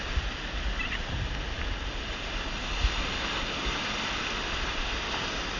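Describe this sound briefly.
Heavy surf breaking and washing over rocks, a steady rush of white water, with occasional low thumps of wind on the microphone.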